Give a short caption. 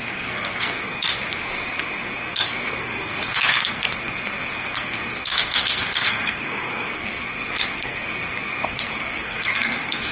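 Scattered small hard clicks and clacks of toy train engines being handled and moved on a wooden track.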